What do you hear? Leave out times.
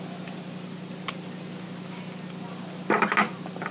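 Hands handling small plastic mini football helmets.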